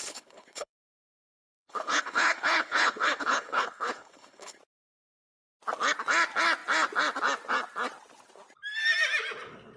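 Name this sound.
animal call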